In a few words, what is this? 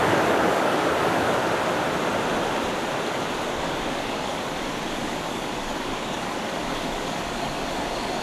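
drone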